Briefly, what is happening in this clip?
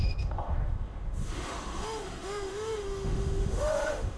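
Small quadcopter's brushless motors (DYS BE1806) on a 3S battery sounding three short sequences of startup beeps.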